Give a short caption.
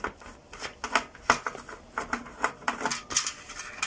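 Screws being undone with a screwdriver on the metal housing of an LED floodlight, and its thin aluminium reflector being handled and lifted out. Irregular metallic clicks, scrapes and rattles.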